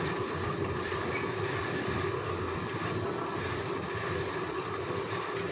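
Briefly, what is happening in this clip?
Fabric checking machine running steadily as cloth winds through its rollers: a constant mechanical rumble with a steady hum and many light rattling ticks.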